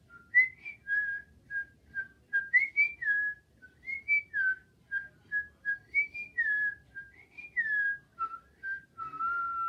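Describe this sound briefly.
A person whistling a tune: a run of quick notes sliding up and down, ending on one long held note.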